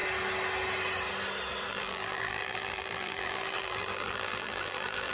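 Milwaukee M12 cordless dust extractor running at a steady speed, its small vacuum motor giving a steady hum with a high whine over the rush of air.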